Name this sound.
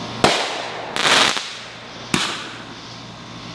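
fireworks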